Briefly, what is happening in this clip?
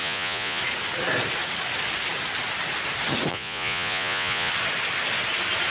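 Steady rain falling, an even hiss.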